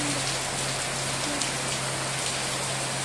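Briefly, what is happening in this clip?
Steady rain falling: a dense, even patter with scattered sharper drop ticks.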